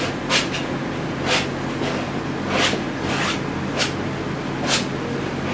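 Oil paint being worked onto a stretched canvas by hand: short scratchy swishes of the tool across the canvas, roughly one a second, over a steady low hum.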